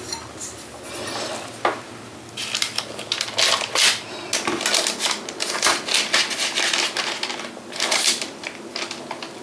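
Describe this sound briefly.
A table knife cutting scone dough and scraping along a parchment-lined metal baking tray, with repeated short scrapes, taps and crinkles of the baking paper as the pieces are cut and pushed apart.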